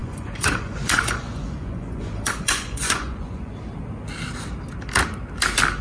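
Handheld tapener (plant tying tool) clicking as its spring-loaded metal jaws and tape feed are worked by hand: about eight short, sharp clicks in small irregular groups.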